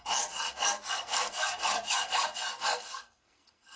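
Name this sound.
hacksaw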